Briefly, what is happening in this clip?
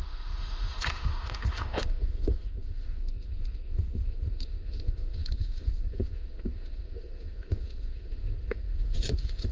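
River current heard through an underwater camera: a steady, muffled low rumble of flowing water.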